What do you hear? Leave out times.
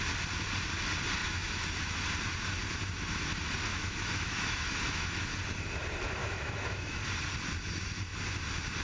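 Kawasaki KLR650's single-cylinder engine running steadily at highway cruising speed, under a constant rush of wind and road noise.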